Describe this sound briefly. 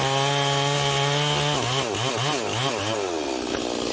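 Ported Stihl 046 two-stroke chainsaw cutting through a large log round, running hard under load.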